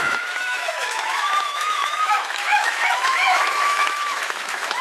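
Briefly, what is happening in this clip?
Audience applauding.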